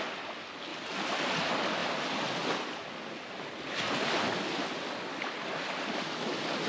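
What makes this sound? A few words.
waves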